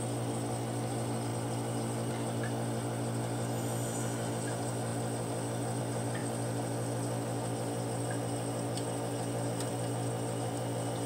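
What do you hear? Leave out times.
Steady low electrical hum with a faint, steady high whine, unchanging throughout.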